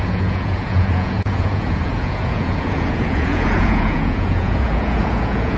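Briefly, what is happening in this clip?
Road traffic noise: a steady low engine hum.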